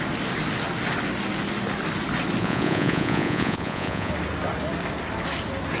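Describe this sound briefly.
Indistinct voices of people talking nearby, no clear words, over a steady hissing background noise.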